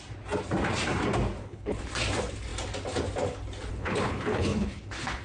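Refrigerator door opened and items shifted about on its shelves: irregular knocks, clinks and rustles.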